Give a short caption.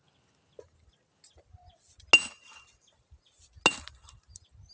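A small sledgehammer strikes a large stone again and again, breaking it up. Each blow is a sharp metallic clink with a short ring.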